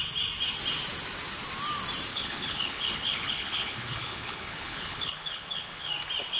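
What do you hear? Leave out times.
Outdoor ambience with birds giving repeated high chirping calls in short runs.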